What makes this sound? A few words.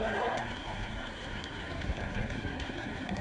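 water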